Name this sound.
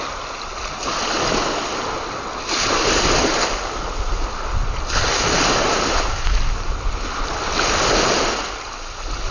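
ocean waves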